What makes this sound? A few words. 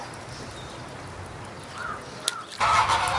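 birds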